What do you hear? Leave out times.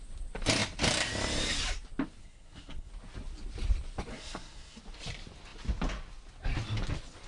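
Irregular knocks, thumps and clatter of footsteps and handling on a school bus floor as seats are being unbolted.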